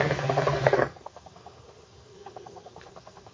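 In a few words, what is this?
hookah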